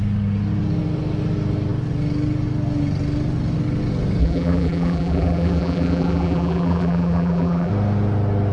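Walk-behind gas lawn mower engine running steadily. It grows louder and brighter from about halfway through as the mower passes close by.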